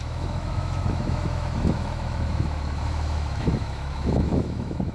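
M936A2 military wrecker's diesel engine pulling under load as the 6x6 truck climbs loading ramps onto a flatbed trailer, a steady low drone with short knocks about one and a half and three and a half seconds in.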